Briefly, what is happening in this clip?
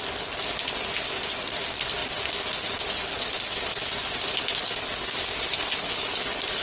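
Steady rain falling, an even hiss with many small drop ticks scattered through it.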